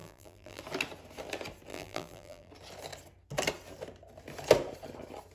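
Cardboard packaging being handled: a paperboard insert and box flaps rustling and scraping as they are pushed back into a small retail box and the lid is closed, with irregular taps and one sharp tap about four and a half seconds in.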